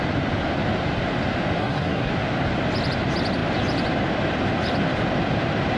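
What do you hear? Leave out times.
Steady roar of Niagara Falls, a constant loud rushing of falling water.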